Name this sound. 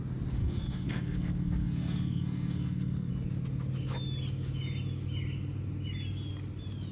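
motor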